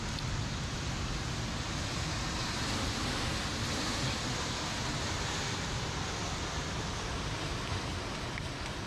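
Steady rushing noise of wind buffeting the microphone over the sea and surf against the rocks.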